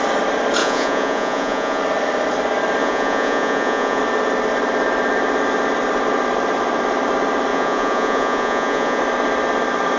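The 40-ton hydraulic press's pump running steadily, an even hum with a whine over it that does not change. There is a faint click about half a second in.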